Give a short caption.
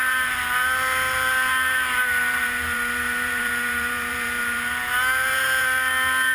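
Polaris RMK snowmobile's two-stroke engine running hard at steady high revs.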